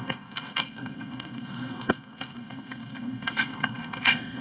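Intel stock CPU cooler's plastic push-pin fasteners snapping into the motherboard holes: three sharp clicks about two seconds apart, with faint handling ticks between.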